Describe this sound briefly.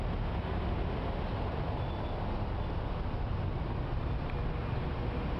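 Steady road traffic noise from passing cars and buses, with a strong low rumble.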